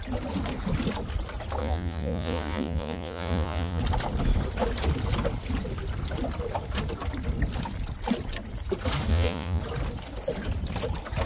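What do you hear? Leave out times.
Uneven low rumble of wind on the microphone, with water lapping against the hull of a small open fishing boat drifting at sea.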